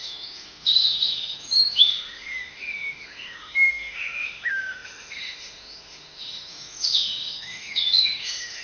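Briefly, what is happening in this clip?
Birds chirping and singing, a busy run of quick high chirps and sliding notes that comes in bouts with short lulls between them.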